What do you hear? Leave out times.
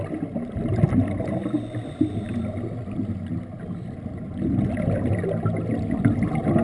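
Heard underwater.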